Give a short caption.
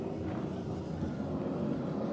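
Sledgehammer blows ringing on a steel square drift being driven through red-hot heavy-wall tubing to punch a square hole.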